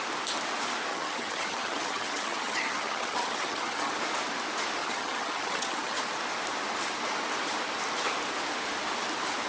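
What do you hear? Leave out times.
Steady rain falling: an even hiss with many sharp individual drop impacts scattered through it.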